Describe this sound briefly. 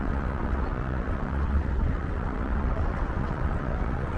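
Outdoor city background with steady traffic noise and a heavy low rumble.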